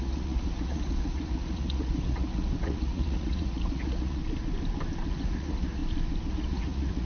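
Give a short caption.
Small boat's outboard motor running steadily at trolling speed, a low, fast, even pulsing.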